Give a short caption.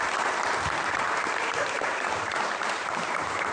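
Congregation applauding.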